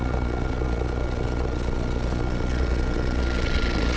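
Helicopter cockpit noise during a slow descent on short final: a steady low drone with a thin, constant high whine above it.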